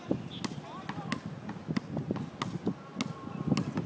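A basketball bouncing repeatedly on a hard outdoor court, a string of sharp, irregularly spaced bounces as a child dribbles.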